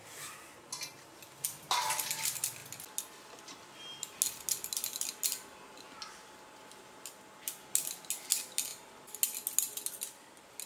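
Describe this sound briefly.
Metal kitchen utensils clattering: irregular clinks, knocks and scrapes of a spoon against pots and dishes.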